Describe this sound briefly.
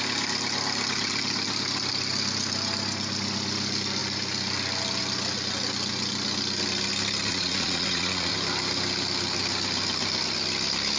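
Piston engines of Bücker biplanes running at low power as they taxi.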